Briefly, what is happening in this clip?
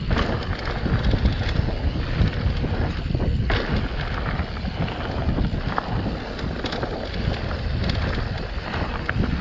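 Mountain bike riding fast down a dirt singletrack: wind rushing over the camera microphone, with tyre noise and frequent knocks and rattles of the bike over bumps.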